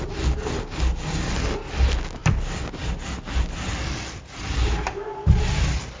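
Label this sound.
paint roller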